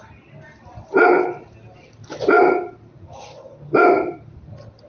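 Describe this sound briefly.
A dog barking repeatedly.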